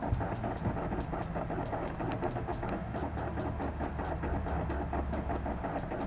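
Laptop DVD drive spinning and reading the Mac OS X install disc during installation: a faint, steady whir with rapid fine clicking.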